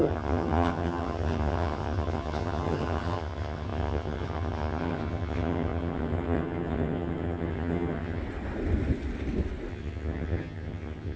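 Steady, surf-like roar and low rumble of an erupting volcanic cone fountaining lava, with wind buffeting the microphone.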